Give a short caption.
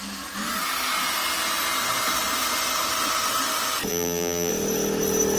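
Power tool running steadily with a whine.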